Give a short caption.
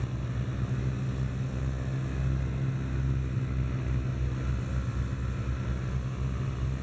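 Hughes 500 (MD 500) helicopter running with its rotor turning, a steady turbine whine over the beat of the rotor blades.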